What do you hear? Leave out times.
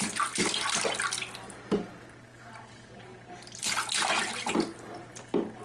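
A baby splashing and slapping the water in a small plastic baby bathtub with her hands, in irregular bursts of splashes with short quiet spells between.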